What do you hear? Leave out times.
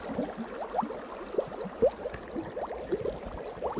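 Steady bubbling water: a dense, unbroken stream of small bubble blips, each a short rising note.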